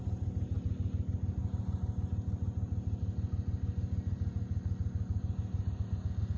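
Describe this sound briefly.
Small gasoline engine on a bowfishing boat running steadily at a constant speed: an even, low drone that does not change in pitch.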